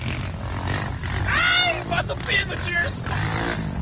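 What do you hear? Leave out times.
Steady engine and road rumble of a vehicle climbing a rutted dirt trail, heard from its open back, with a dirt bike's engine running close behind. Voices call out now and then over it.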